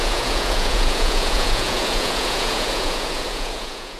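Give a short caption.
Flooded creek water rushing steadily over a low spillway.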